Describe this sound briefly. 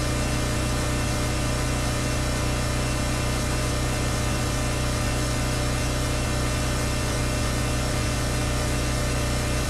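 Steady electrical hum with a buzz, unchanging throughout.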